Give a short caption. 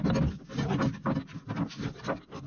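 Horn and steel mounting bracket being handled into place against the car's frame, with a bolt being fitted: irregular light clicks, knocks and scrapes of metal on metal.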